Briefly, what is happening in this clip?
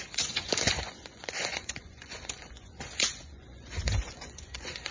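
Footsteps through dry leaf litter and undergrowth: irregular crunching and crackling of leaves, twigs snapping underfoot, and thin branches brushing past.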